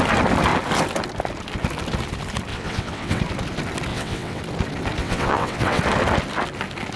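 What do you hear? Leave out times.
Bicycle tyres crunching and rattling over loose gravel and black volcanic sand, in uneven surges of noise as the bike rolls along.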